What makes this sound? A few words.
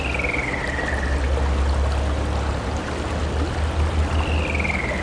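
animal call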